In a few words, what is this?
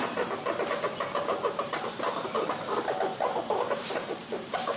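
squirrel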